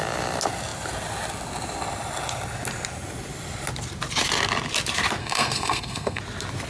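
A pen-style craft knife with a tiny blade scoring and cutting a book page, with paper rustling as the page is handled. Scattered small clicks and scratches run through it, with a busier stretch of scratching in the middle and the sharpest click about five and a half seconds in.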